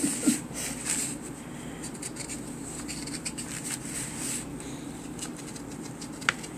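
Sharpie King Size permanent marker drawn across felt, a faint run of short scratchy strokes; a single sharp click near the end.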